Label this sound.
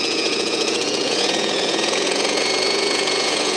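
tractor engine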